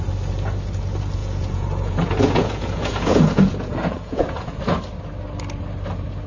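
Diesel engines of a tractor and a JCB 3DX backhoe loader running steadily at low revs, with a burst of irregular scraping and knocking from about one and a half to four and a half seconds in as the backhoe works the soil.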